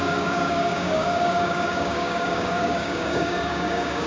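Electric blower fans of inflatable Christmas decorations running: a steady hum with several held whining tones.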